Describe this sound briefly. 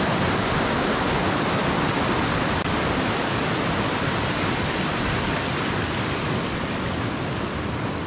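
Mountain stream rushing down a steep boulder cascade, a steady even rush of water.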